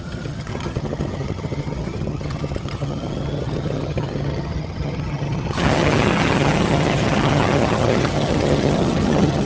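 Audi e-tron demonstrator's electric motors whining, rising steadily in pitch as the car accelerates up the snow slope. About five and a half seconds in, a louder rush of spiked tyres churning through snow takes over, heard close to the wheel.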